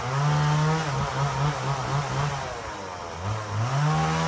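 Chainsaw engine held at high revs, blipped rapidly about four times a second, then dropping back before being revved up again about three seconds in.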